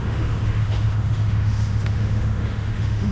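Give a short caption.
Outdoor crowd ambience: indistinct distant talking over a steady low hum, with a crow cawing.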